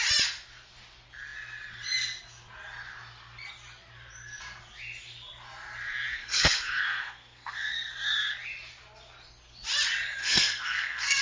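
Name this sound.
parrot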